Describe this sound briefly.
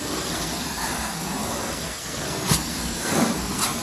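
Carpet extraction wand drawing a steady suction hiss as it is pulled across carpet, with a sharper spray hiss that switches on and off stroke by stroke.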